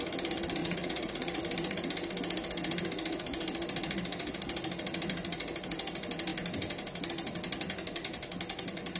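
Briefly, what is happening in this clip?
Shimano Deore rear hub freewheeling as the wheel coasts down: the freehub pawls ratchet, starting as a fast, continuous buzz.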